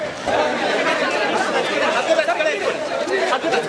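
Several people talking over one another: a dense chatter of overlapping voices with no single clear speaker.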